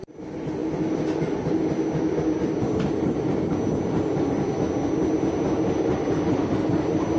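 Maurya Express passenger coach running at speed, heard at the open doorway: a steady rumble and rattle of the wheels on the rails.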